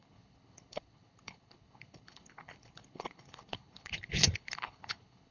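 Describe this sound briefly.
A lionhead–Dutch mix rabbit biting and chewing a whole raw cucumber.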